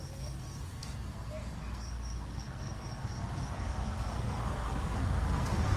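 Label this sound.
cricket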